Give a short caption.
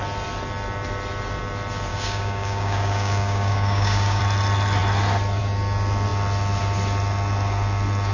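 Corded electric hair clippers buzzing steadily as they trim the sides and neck.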